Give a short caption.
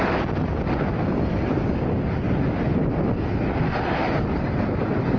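Embraer 190 airliner's twin jet engines on final approach and landing, a steady jet engine noise that continues through touchdown and the rollout on the runway.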